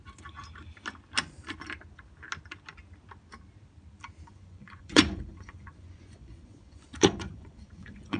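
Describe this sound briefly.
Steel transmission shafts and gears of a Suzuki RM250 engine clicking and clinking as the meshed pair is fitted by hand into the crankcase, with about five sharper metal knocks spread through.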